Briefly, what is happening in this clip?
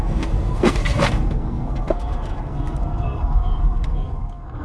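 Steady low road and engine rumble heard from inside a car at highway speed.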